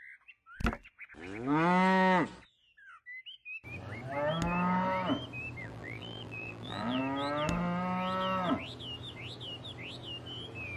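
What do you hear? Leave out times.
Cattle mooing: four long moos.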